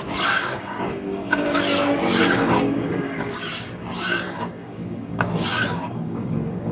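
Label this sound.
hand sanding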